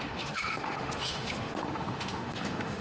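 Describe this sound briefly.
A tennis rally on a hard court: a serve.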